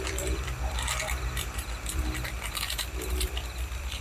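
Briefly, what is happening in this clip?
Plastic instant-coffee sachets crinkling as they are handled, torn open and tipped into a mug, with scattered clicks and light clinks in irregular clusters over a steady low rumble.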